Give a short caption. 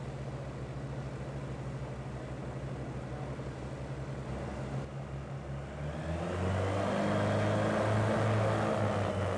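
Twin wing-mounted engines of a small experimental propeller aircraft running, propellers turning, with a steady engine note.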